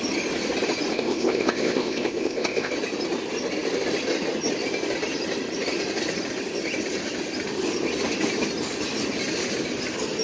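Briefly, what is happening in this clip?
Mixed freight train cars rolling past close by: a steady rumble of steel wheels on the rails with clacking and a faint high wheel squeal.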